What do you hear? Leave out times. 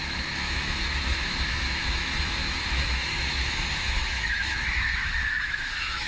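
Racing kart's engine running at speed, heard onboard with steady road and vibration noise.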